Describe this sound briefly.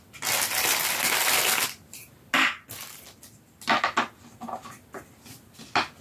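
A metal shelf post being screwed by hand into a wooden shelf board: scattered clicks, knocks and scraping from the threaded joint.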